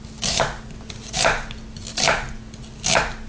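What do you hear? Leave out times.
Kitchen knife slicing a halved onion on a wooden cutting board.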